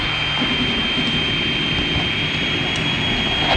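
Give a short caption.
Anet A8 3D printer printing: its stepper motors hum in short tones that keep changing pitch as the print head and bed move, over the steady whir of its fans with a constant high whine.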